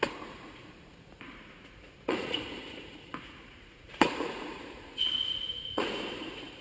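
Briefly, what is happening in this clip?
Tennis rally.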